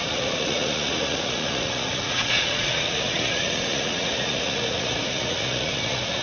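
Single-engine light aircraft's engine and propeller drone, heard from inside the cabin with a side window open: a loud, steady rushing noise over a low engine hum.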